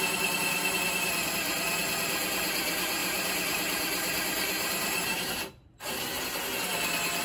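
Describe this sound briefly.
Electric drill running steadily with a 5/16-inch bit, boring through an outrigger runner rail and cross tube.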